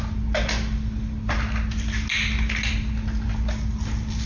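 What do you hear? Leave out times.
A few sharp clatters and crunches of small hard pills on a concrete floor.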